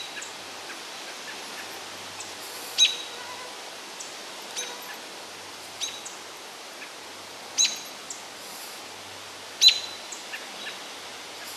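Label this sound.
robin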